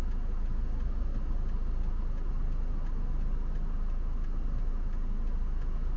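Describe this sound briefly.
A car driving on city roads.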